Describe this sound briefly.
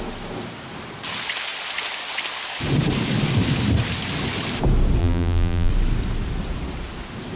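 Thunderstorm.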